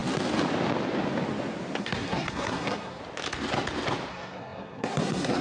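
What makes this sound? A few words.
fireworks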